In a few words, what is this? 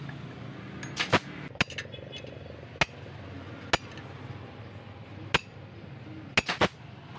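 hammer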